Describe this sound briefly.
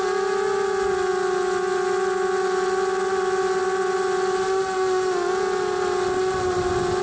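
QAV250 racing quadcopter's brushless motors and propellers whining at a steady pitch that wavers slightly with throttle.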